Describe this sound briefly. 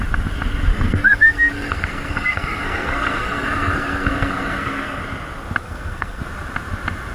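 Wind buffeting the microphone.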